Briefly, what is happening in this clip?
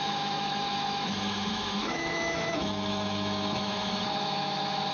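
Telion Rock V3.0a 3D printer's stepper motors whining as the print head moves from point to point over the bed during automatic bed mapping.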